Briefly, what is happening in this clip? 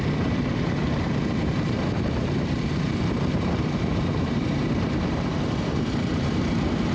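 Aprilia RS 660's 659 cc parallel-twin engine running steadily on the move, with no revving up or down, mixed with a steady rush of wind.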